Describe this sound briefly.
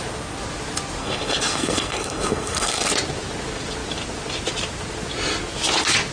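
Paper sticker sheets being handled and rustled, with a few brief crinkles and light clicks and taps.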